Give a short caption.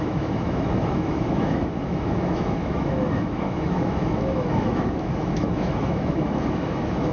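Electric commuter train running steadily along elevated track, heard from inside the cab: a continuous rumble of wheels and running gear, with a few faint clicks.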